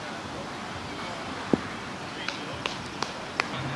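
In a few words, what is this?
wiffle ball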